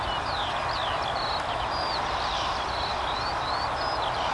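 Birds singing: a quick run of short, high whistled notes, each sliding up or down, over a steady rushing background noise with a low rumble.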